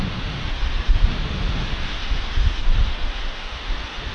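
Wind buffeting an outdoor nest camera's microphone: a steady hiss with gusty low rumbles that rise and fall.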